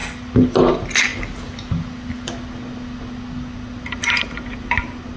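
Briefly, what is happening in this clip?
Handling knocks and scrapes of a key being drawn out of a dimple lock cylinder clamped in a metal bench vise, heard through a contact mic.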